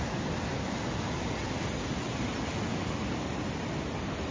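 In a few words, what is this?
waves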